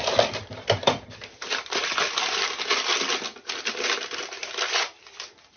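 Small plastic packaging bag crinkling in the hands as it is handled and opened, dense crackling that eases off about four and a half seconds in.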